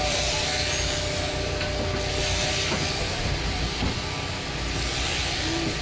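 Sheep-shearing machine running: the overhead-driven shearing handpiece buzzing through a fleece over a steady mechanical hum, with a hiss that swells and fades as the strokes go.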